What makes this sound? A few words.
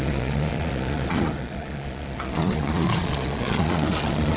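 excavator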